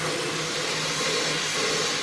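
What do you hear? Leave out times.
Narrow-gauge NA class 2-6-2T steam tank locomotive standing with steam up, venting steam in a loud, steady hiss.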